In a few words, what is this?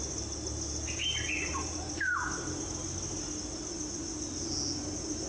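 bird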